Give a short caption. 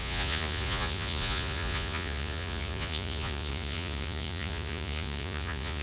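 Sunny-side-up eggs frying in butter in a skillet.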